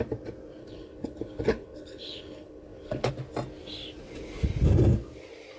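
Hand handling of a solar charge controller's plastic cover as it is unclipped and lifted off: a series of light clicks and knocks, with a louder handling thump about five seconds in.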